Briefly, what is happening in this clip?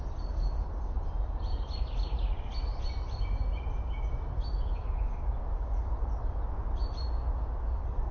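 Outdoor ambience: many birds calling and chirping on and off throughout, over a steady low rumble and hiss.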